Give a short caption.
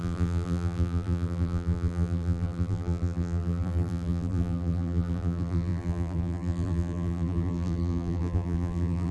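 Narrowboat's diesel engine chugging with a fast, steady beat as the boat passes, growing fainter as it moves away.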